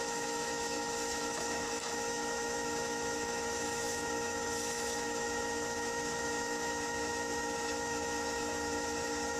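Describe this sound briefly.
Electric potter's wheel motor running at steady speed, a hum with a whine of several steady tones, while wet clay turns under the hands.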